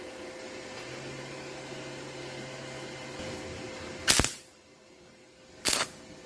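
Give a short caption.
Stick welding with 3/32-inch 308L stainless electrodes.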